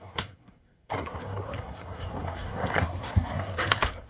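A Stampin' Cut & Emboss die-cutting machine being hand-cranked, pressing a plate-and-die sandwich through its rollers. After a single click, it gives a steady low rumble that starts about a second in and lasts about three seconds.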